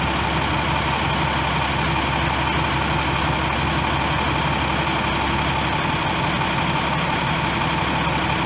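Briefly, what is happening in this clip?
International MaxxForce 10 9.3-litre inline-six turbo diesel of a bucket truck running steadily with no change in speed.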